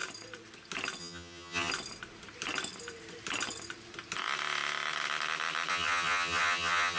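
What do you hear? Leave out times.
Amco 3.5cc PB replica diesel model aircraft engine being hand-started on its first run.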